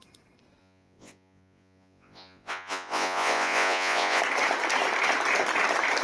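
Audience clapping, breaking out suddenly about two seconds in and going on steadily, as the kata ends with a bow. Before it the hall is hushed, with only a few faint clicks.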